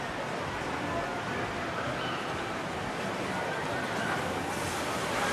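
Steady rush of water from a log flume: water pouring down the flume chute and spraying around a boat as it runs down the drop, with faint voices in the background.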